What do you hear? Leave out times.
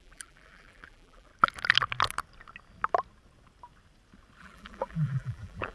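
Scuba diver's regulator breathing heard underwater: irregular gurgling bursts of exhaled bubbles with scattered clicks and knocks.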